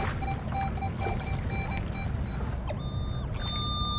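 Metal detector signalling a buried target under the water: short, irregular beeps as the coil sweeps, then, about three seconds in, a steady higher tone that holds. A shallow stream runs around the submerged coil and the wading boots.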